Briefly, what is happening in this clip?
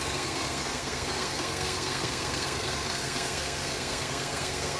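A motor or engine running steadily: an even, unchanging low hum with a faint steady higher tone over it.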